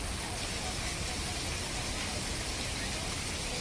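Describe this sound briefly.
A steady, rain-like hiss of noise, like falling water, with faint voices murmuring in the background.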